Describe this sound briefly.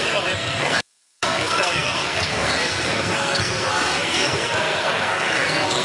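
Several basketballs bouncing on a hardwood court during warm-up, with a steady hubbub of voices echoing in a large sports hall.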